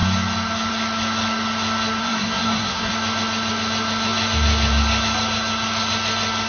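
Hand-held hair dryer running steadily, blowing warm air over a puppy's damp coat, with a constant hum under the whoosh of air. A brief low bump is heard a little past the middle.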